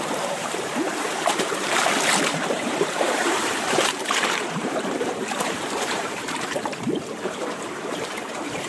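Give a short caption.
Wind on the microphone over water lapping around a fishing boat.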